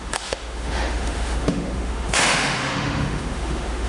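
Moser OD32 L-Max single-shot PCP air rifle being loaded, with a few light clicks from the breech, then fired a little past halfway: one sharp, loud report with a short ringing tail. It is a high-power shot that the chronograph clocks at about 1100 fps.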